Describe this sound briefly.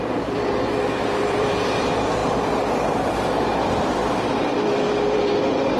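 Boeing 737-8 MAX's CFM LEAP-1B turbofan engines running at idle.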